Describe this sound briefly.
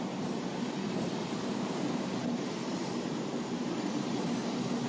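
Rajdhani Express LHB passenger coaches rolling past close by as the train pulls out: a steady, loud rumble of steel wheels on the rails, with a few faint clicks.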